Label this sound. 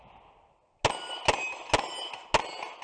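gunshot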